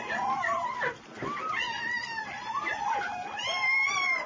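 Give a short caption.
A pet animal giving long, wavering calls that slide up and down in pitch.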